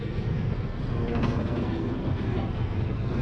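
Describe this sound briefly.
A large coach's diesel engine idling, a steady low rumble, under the chatter of a crowd of people waiting nearby.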